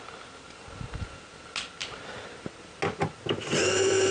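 A few light clicks and taps as the driver bit is fitted to the screw head, then about three and a half seconds in a Hilti cordless screwdriver starts and runs with a steady whine, backing out a T20 screw that holds a handle on the plastic tool cart.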